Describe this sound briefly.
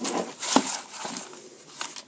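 A VHS cassette is handled and slid out of its cardboard sleeve: a string of sharp plastic clicks and knocks, with the papery rustle of the sleeve between them.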